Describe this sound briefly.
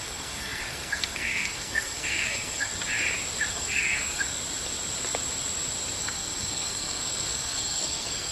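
Tropical forest ambience: a steady high-pitched insect drone.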